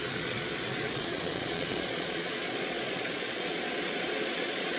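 Floodwater of a river in spate rushing past in a steady, unbroken noise.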